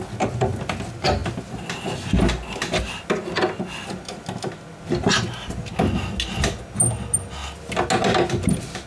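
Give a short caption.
Adjustable spanner working the nuts of an old stopcock on its pipework: irregular metallic clicks, taps and scrapes as the nuts are slackened and the valve is twisted round, with a couple of sharper knocks.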